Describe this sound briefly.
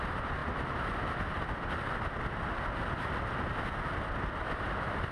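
Steady road and wind noise of a vehicle cruising at highway speed: an even, unbroken rush with a low rumble underneath and no distinct events.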